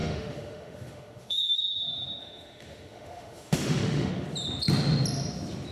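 Volleyball rally in an echoing sports hall: sharp smacks of the ball being hit, about a second in and again about three and a half seconds in, with sneakers squeaking on the hall floor and players' voices.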